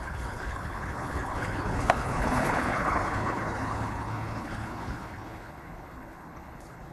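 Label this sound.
siren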